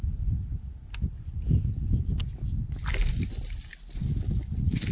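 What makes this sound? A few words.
fish splashing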